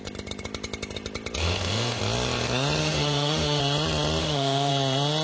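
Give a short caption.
Chainsaw running slowly.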